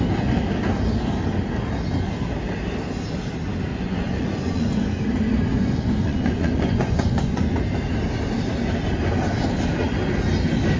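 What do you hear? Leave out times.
Double-stack intermodal container train's well cars rolling past on a curve: a steady heavy rumble and wheel clatter, with short faint wheel squeals now and then.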